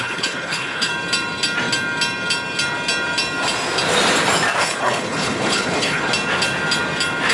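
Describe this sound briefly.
Side-dump ballast gondola cars rolling slowly past on steel wheels, with a continuous rumble and clicks over the rail, and a steady high squeal throughout.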